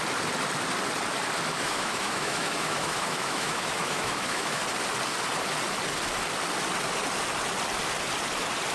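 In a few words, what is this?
running water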